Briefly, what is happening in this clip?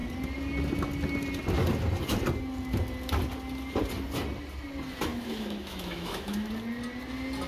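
Rear-loading garbage truck running its hydraulics, a steady whine under the engine.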